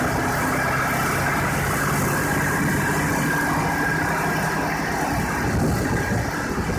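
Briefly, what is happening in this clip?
Buffalo Turbine skid-mounted leaf blower running steadily at working speed: its 23 hp Kohler engine and turbine fan make a loud, continuous rush of air with a steady high tone over the engine's drone.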